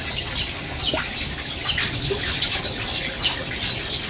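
Small birds chirping around the garden: many short, high chirps that each fall in pitch, repeated irregularly, with a sharper, louder call a little after halfway through.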